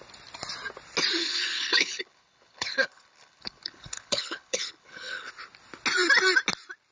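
A person coughing close to a phone microphone in two bursts, about a second in and near the end, with sharp clicks from the phone being handled in between.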